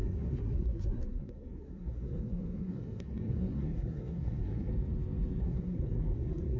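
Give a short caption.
Cabin noise of an Airbus A320neo taxiing after landing, heard from a window seat over the wing: a steady low rumble with a constant hum.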